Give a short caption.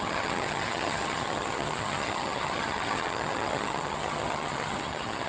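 Sea surf and wind.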